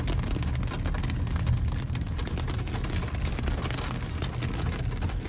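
Rain hitting a car's roof and windscreen as many small taps, heard from inside the cabin over the steady low rumble of the car driving on a wet road.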